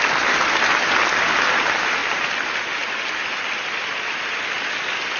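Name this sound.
audience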